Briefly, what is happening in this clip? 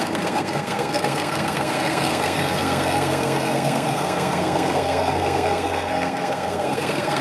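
Benchtop drill press running steadily while its bit bores angled holes into a spalted birch workpiece.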